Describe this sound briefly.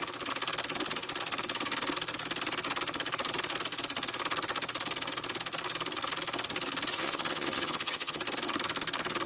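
1973 Kenner cassette movie projector running as its hand crank is turned.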